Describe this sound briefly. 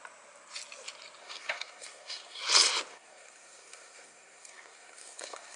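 Close-up eating sounds: light clicks of wooden chopsticks against a ceramic plate and soft wet squishing as spicy cold noodles with lettuce are mixed and eaten.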